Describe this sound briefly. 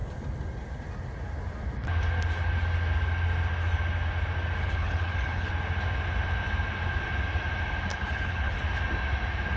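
Inside a moving passenger train carriage: a steady low running rumble with faint clicks.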